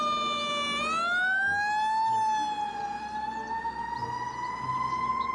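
Fire truck siren wailing loudly, its pitch dipping in the first second, climbing, then slowly sagging and rising again.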